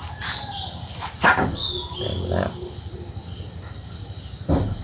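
Crickets trilling steadily in one continuous high-pitched note, with a few light knocks about half a second and one and a half seconds in.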